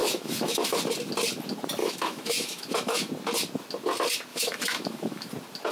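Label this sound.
horse handling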